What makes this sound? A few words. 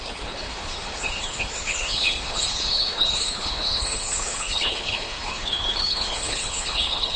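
birds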